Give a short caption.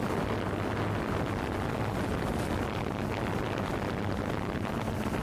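DJI Phantom 2 quadcopter's electric motors and propellers humming steadily in flight, heard close up from on board, with wind buffeting the microphone.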